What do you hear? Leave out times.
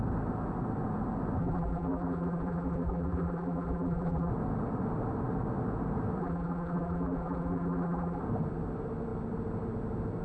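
Steady tyre and road noise from a car at highway speed, heard inside the cabin.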